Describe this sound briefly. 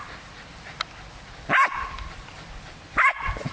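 West Highland White Terriers giving short, sharp play barks while chasing a ball. There are about ten barks in bunches.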